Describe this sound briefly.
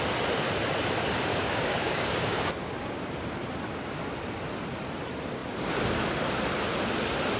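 Waterfalls rushing: a steady roar of falling water that shifts abruptly in loudness and tone several times.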